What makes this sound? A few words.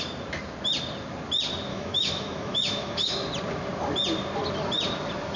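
bird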